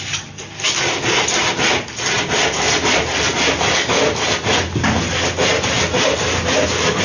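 Hand saw cutting through a wooden board in regular back-and-forth strokes, about two a second, starting about half a second in.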